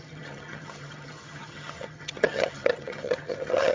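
Hands handling a plastic plug-in thermostat and its cables on a cloth surface: small irregular knocks and rubs, clustered in the second half.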